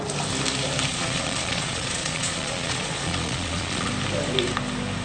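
Chopped red onions dropping into hot coconut oil in a saucepan and sizzling steadily, with light crackles. The sizzle starts suddenly as the onions go in.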